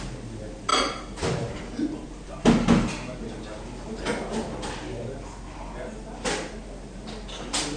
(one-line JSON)
{"title": "cologne, kurfuerstenstr, zikade", "date": "2008-06-05 20:53:00", "description": "soundmap: köln/ nrw\nmittagszeit in der gastronomie zikade, geräusche von geschirr, besteck, gesprächsfetzen, hintergrundmusik\nproject: social ambiences/ listen to the people - in & outdoor nearfield recordings", "latitude": "50.92", "longitude": "6.96", "altitude": "54", "timezone": "Europe/Berlin"}